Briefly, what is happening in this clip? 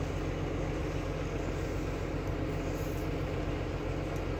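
An engine idling steadily, a low even rumble.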